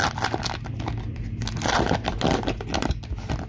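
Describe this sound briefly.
Foil wrapper of a Topps baseball card pack being torn open and crinkled by hand.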